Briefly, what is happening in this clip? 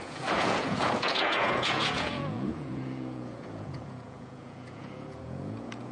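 Rally car engines revving hard, their pitch rising and falling, with tyres skidding and sliding in several short bursts.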